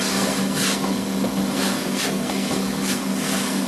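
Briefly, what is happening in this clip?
Steady low hum with faint scattered rustles and soft clicks.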